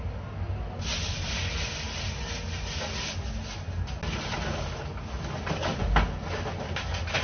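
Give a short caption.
Plastic bags rustling and crinkling as they are handled and sorted, densest in the first two-thirds, with a couple of light knocks of items being moved.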